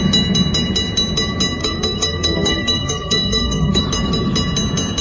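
WRRS mini bell at a railroad grade crossing starting to ring right at the start, a rapid, even ding-ding-ding that warns of an approaching train. A low rumble sits underneath.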